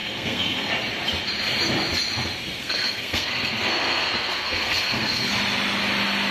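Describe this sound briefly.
Multi-nozzle bottle filling machine running: a steady hiss with scattered clicks and clatter as the nozzles cycle and glass bottles move along the conveyor.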